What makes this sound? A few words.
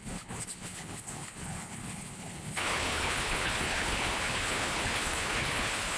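air hiss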